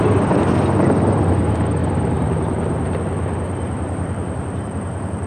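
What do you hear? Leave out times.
Rumble of a long freight train's cars rolling on the rails as its rear autoracks pull away.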